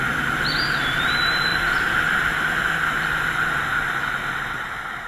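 Steady outdoor ambient hiss with a brief high chirp about half a second in, fading out near the end.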